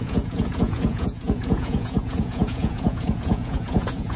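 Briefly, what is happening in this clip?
Antique stationary flywheel gas engines running.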